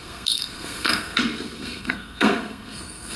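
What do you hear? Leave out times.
Hands working a new nylon starter pull cord through a plastic grip handle and the handlebar cord guide.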